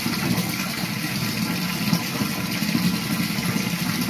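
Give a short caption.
Water from a tap pouring steadily into a styrofoam box holding a live fish.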